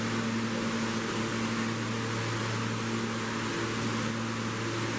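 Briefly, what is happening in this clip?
A steady, loud mechanical drone: a strong low hum with a few steady tones above it that drop in and out.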